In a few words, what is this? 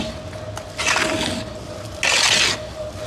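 rake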